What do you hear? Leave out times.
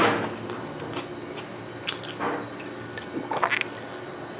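A man drinking water from a glass close to the microphone: a string of separate swallows, wet mouth sounds and small clicks.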